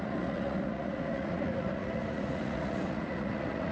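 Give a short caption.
Street traffic noise with a Tatra KT4D articulated tram running past on its rails, along with passing cars.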